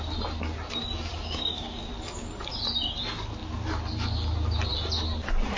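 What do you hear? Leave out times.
A few faint small-bird chirps over a low steady rumble.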